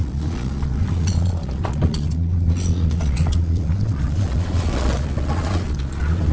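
A rappeller's boots stepping and scuffing on a rock slab, with scattered light clicks and clinks of metal climbing gear, over a steady low rumble on the microphone.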